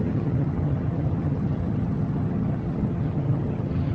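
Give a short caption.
A steady, unbroken low engine hum.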